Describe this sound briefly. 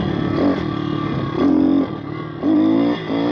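Pit bike engine running hard while ridden, the revs rising and falling repeatedly as the throttle is worked, heard close up from the rider's helmet.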